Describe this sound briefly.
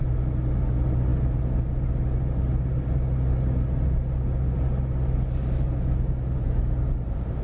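Engine hum and road noise of a moving car, heard from inside the cabin.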